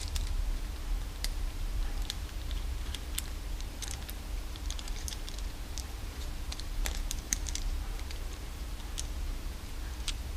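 Small, irregular metallic clicks and taps as a nut is spun by hand onto the threaded bolt of an aluminium handlebar bar-end, over a low steady hum.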